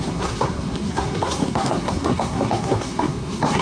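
Spoon stirring a drink in a small clear plastic cup: faint, quick, uneven clicks as it knocks against the cup.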